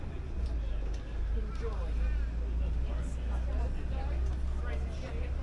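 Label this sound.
bus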